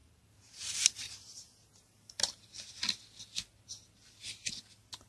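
Paper instruction sheet and plastic packaging being handled. There is a soft rustle about half a second in, then scattered small clicks and crinkles.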